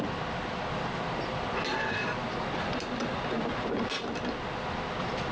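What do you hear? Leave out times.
Metal tools and a cast-iron bench vise being handled.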